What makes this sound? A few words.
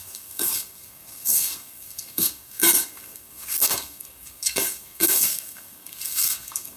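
food mixing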